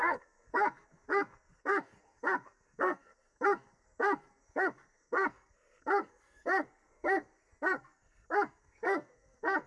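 Bully x Dogo Argentino cross dog barking over and over in a steady rhythm, about two short barks a second.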